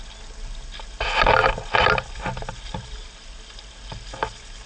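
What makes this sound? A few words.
water splashing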